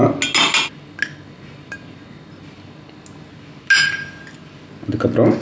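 Split lentils poured from a small steel bowl clatter briefly into a steel bowl of grated coconut about half a second in. A few seconds later a single sharp clink of steel rings out with a short ringing tone.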